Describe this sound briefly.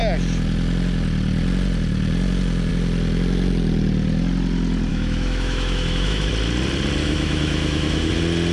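2020 BMW S1000RR inline-four engine running in neutral through a Jeskap full titanium race exhaust with its dB killer removed, held at steady revs for a static noise measurement.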